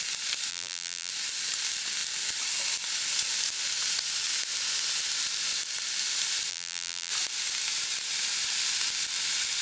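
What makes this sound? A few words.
frying pan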